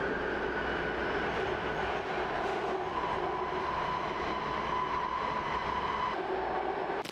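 Interior of a moving BART rapid-transit train car: loud steady rumble of wheels on rail with whining tones whose pitch slowly shifts. The train sound cuts off abruptly about a second before the end, leaving much quieter sound with a few clicks.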